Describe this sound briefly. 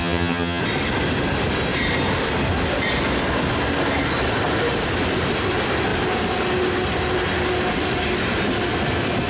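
CSX freight train of Tropicana refrigerated boxcars rolling steadily past: continuous loud rumble and clatter of steel wheels on rail, with a faint steady high whine above it.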